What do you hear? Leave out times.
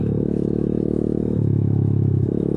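Pitbike 125's single-cylinder four-stroke engine running under load while being ridden over a rough dirt track, its pitch rising and dropping over and over with throttle and gear changes. The bike rattles and clatters over the bumps.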